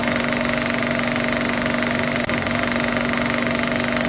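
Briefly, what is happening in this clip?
A steady machine-like running sound: a fast, even rattle over a constant hum with several fixed tones, unchanging throughout.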